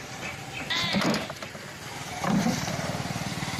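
A small engine starts running steadily with a rapid, even pulse about two and a half seconds in, after a brief voice-like sound about a second in.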